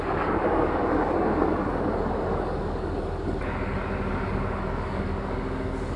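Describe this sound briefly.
Leopard main battle tank on the move, its engine and tracks running steadily with a constant whine.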